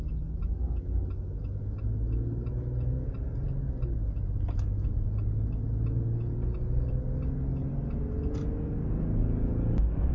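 Jeep cab interior while towing a small travel trailer: steady engine and road rumble, the engine note drifting slowly up and growing a little louder near the end as it gathers speed. A faint regular ticking runs underneath.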